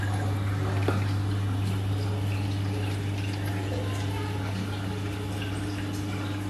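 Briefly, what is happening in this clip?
Aquarium water pump running with a steady low hum over the constant sound of running, splashing water.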